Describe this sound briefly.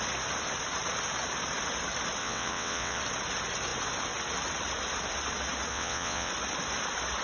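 Water rushing down a small rocky woodland cascade, a steady even rush.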